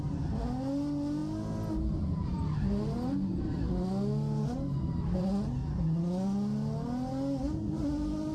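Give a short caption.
Drift car running hard, its engine revving up and down with tyres skidding.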